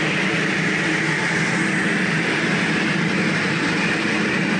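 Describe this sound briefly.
Diamond DA42 Twin Star's twin engines and propellers running in steady cruise, an even, unchanging drone as heard inside the cockpit.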